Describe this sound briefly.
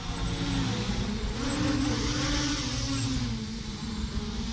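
Motorcycle engine running under way.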